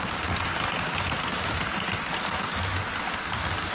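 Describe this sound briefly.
HO scale model train running on the layout's track.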